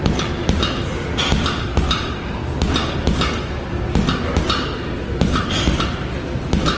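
Fortress boxing gloves punching a heavy bag: a run of sharp thuds, about one or two a second, thrown in quick combinations.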